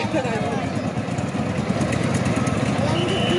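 Power tiller's single-cylinder diesel engine running with a rapid, rough low chugging, under crowd voices. A short high steady tone sounds near the end.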